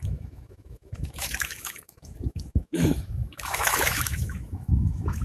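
Shallow rock-pool water splashing and sloshing in a few separate bursts, about one and a half seconds in, around four seconds and again near the end, over a steady low rumble.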